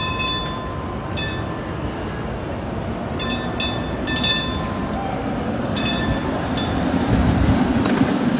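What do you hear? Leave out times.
PCC streetcar's gong rung in several quick bursts of strikes as it comes along.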